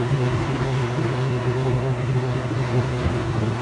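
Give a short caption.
A pack of dirt-track race cars running at speed around the oval, their engines blending into one loud, steady noise.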